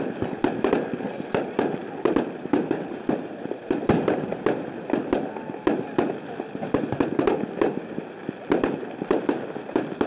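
Fireworks bursting in rapid irregular succession: sharp bangs and pops, two or three a second, with a denser flurry near the end.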